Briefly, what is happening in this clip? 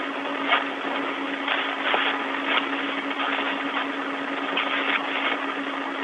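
Open space-to-ground radio channel with no one talking: a steady hiss with a low hum, broken by a few short crackles.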